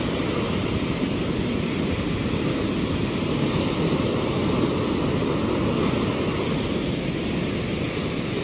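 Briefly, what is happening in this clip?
Rough surf breaking on a sandy beach.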